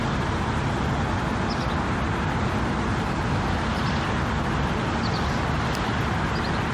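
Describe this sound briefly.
Outdoor ambience of steady road-traffic rumble with faint, scattered bird chirps.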